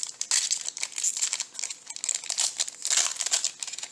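Foil wrapper of a Magic: The Gathering booster pack crinkling and tearing as it is opened by hand: a dense run of irregular crackles, loudest a little after three seconds in.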